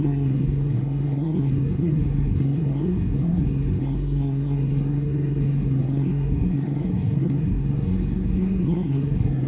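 Suzuki GSX-R750 inline-four engine idling steadily, heard close up from the tail of the bike, with no revving.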